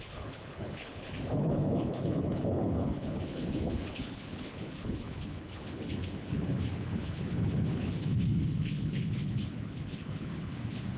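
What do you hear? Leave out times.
Steady rain with rolls of thunder.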